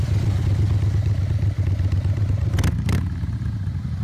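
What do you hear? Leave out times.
Harley-Davidson motorcycle's V-twin engine running with a loud, steady low rumble.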